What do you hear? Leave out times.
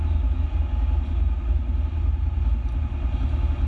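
A vehicle's engine idling steadily, a deep, even running sound with no change in speed.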